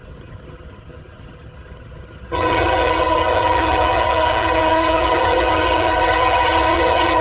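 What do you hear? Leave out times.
Union Pacific freight locomotive's multi-chime air horn sounding the grade-crossing signal as the train approaches: one long blast, a short one, and another long one, each getting louder.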